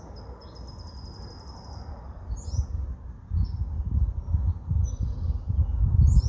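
Pacific-slope flycatcher calling: a short, high, upslurred note repeated about five times, a second or so apart, with a longer buzzy trill near the start. Wind rumbles on the microphone underneath, gusting louder in the second half.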